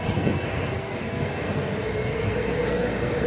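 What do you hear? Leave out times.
Siemens Vectron electric locomotives and a container freight train passing: a steady rumble of wheels on rail with the whine of the traction motors in several steady tones.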